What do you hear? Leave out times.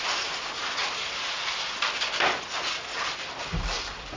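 Rafter vent baffle being pushed and slid into place between wooden roof rafters, rubbing and scraping against the wood and sheathing, with irregular knocks and a few dull thumps.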